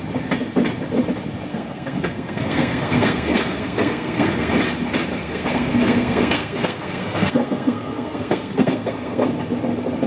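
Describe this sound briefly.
Passenger train running, heard from aboard: a steady rumble of wheels and running gear with frequent clicks over the rail joints.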